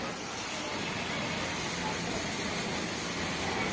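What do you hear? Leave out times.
Steady, even din of a garment factory floor: industrial sewing machines running together as a continuous hiss with a low hum underneath.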